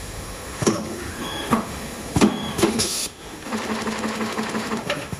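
Automatic multi-core wire stripping machine working a cable: a series of sharp mechanical clacks from its clamping arm and tooling, a short hiss about two and a half seconds in, then a fast, even rattling run lasting over a second, followed by two more clacks.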